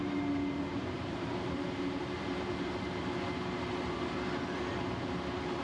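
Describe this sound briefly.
Light rail train heard from inside the car while it runs along the track.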